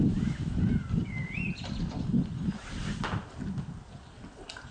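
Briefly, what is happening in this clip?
Horse eating hard feed from a flexible rubber feed tub: chewing and the muzzle knocking and shoving the tub.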